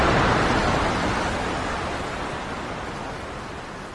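Ocean surf: a steady rush of breaking waves, loudest at first and fading out gradually.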